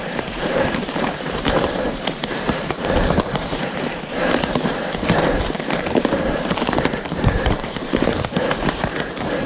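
Mountain bike going over rough ground off the trail: a dense, irregular run of sharp cracks, clatters and rattles from the tyres and the bike.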